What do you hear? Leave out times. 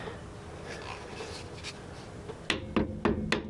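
Hammer tapping a brake pad into place in a brake caliper.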